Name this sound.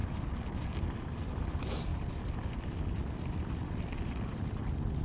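wind noise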